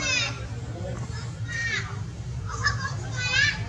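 Young macaques giving short, high-pitched squealing calls, four in all, each bending in pitch, over a steady low hum.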